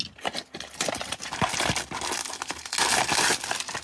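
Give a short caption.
Clear plastic shrink wrap on a trading-card box crinkling and tearing as it is ripped off by hand.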